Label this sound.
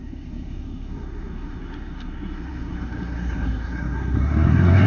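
tractor engine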